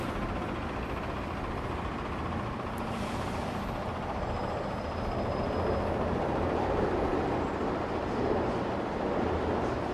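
Steady traffic noise from a busy multi-lane city road, with a vehicle passing a little louder in the second half.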